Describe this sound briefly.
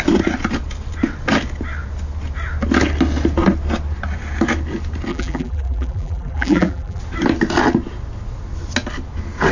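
Large flathead screwdriver prying and bending open the little aluminum tabs around a VW Mk4 shift box housing: irregular metal clicks, scrapes and clinks.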